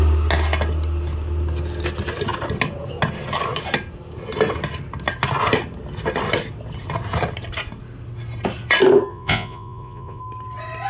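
Aluminium cake tin knocking, clinking and scraping against a metal cake turntable as a baked sponge is worked loose and the tin is turned over, with a cluster of louder knocks about nine seconds in.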